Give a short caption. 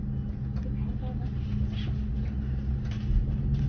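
Cabin noise of an Airbus A330-300 taxiing, heard from a window seat over the wing: a steady low engine hum and rumble.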